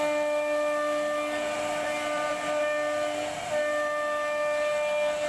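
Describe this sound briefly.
CNC router spindle running at a steady high-pitched whine as its bit carves a wooden panel.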